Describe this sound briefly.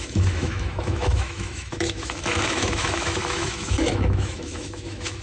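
Slices of gym chalk dusted with Holi powder crunching as they are crushed.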